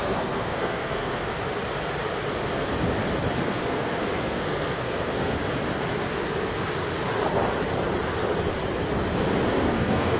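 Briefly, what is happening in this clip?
Thunderstorm ambience.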